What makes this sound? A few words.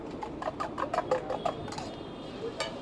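spoon clinking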